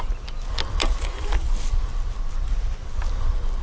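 Baitcasting reel being handled, giving a few sharp clicks, the loudest about a second in, over a steady low rumble.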